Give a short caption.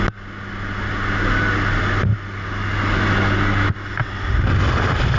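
Steady drone of a skydiving jump plane's engine and propeller, with wind rushing past the open door. It is broken by several abrupt cuts.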